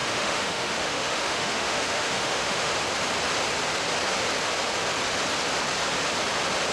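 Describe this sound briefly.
Waterfall pouring over rock ledges.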